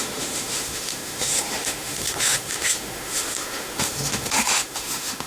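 The plastic clip of a Sony Ericsson LiveView being worked into a slit cut in a fabric watch strap: a series of short scratchy scrapes and rubs, the loudest about four and a half seconds in.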